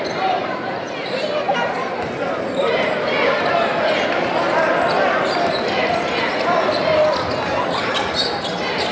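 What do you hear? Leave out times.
Gym crowd noise with a basketball bouncing on a hardwood court during play.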